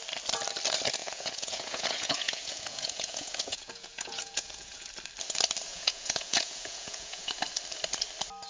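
Diced pork fat sizzling and crackling as it renders into cracklings in a small metal saucepan, stirred with a wooden spoon. The sizzle fades near the end.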